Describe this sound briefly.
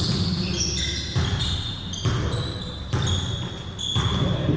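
Basketball game in play: sneakers squeaking in short high chirps several times, the ball bouncing, and players' and onlookers' voices in the background.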